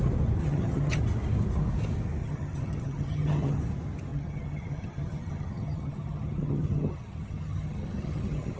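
A motor vehicle engine runs steadily under low traffic noise. There is a sharp metallic click about half a second in, and a brief louder swell near the end.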